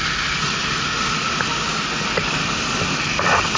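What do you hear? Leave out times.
Steady in-cabin road and wind noise of a Mercedes CLK 430 cruising at highway speed: a low rumble with an even hiss over it.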